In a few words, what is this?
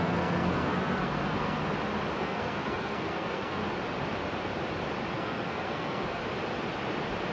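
traffic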